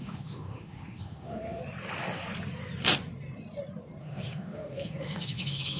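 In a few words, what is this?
outdoor ambience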